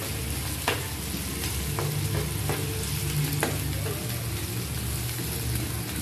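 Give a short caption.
Onions, garlic and tomatoes sizzling in a nonstick pan as shrimp paste (bagoong) is stirred in, with a metal spoon scraping and clicking against the pan now and then.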